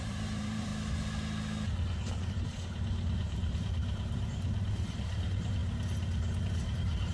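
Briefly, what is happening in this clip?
Farmall Cub tractor's four-cylinder flathead engine running steadily as it pulls cultivator plows down the corn rows, getting louder as the tractor comes close.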